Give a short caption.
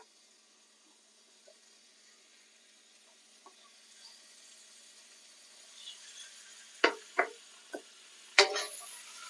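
Wood ear and portabella mushrooms with onion and banana pepper sizzling in a hot wok as they are stir-fried.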